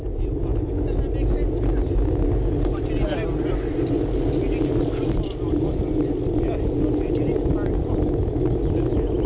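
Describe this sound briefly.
Wind buffeting a bicycle-mounted camera's microphone while riding.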